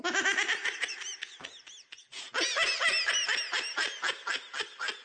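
High-pitched laughter in quick repeated ha-ha bursts, in two runs: a first run, a short break about two seconds in, then a louder run.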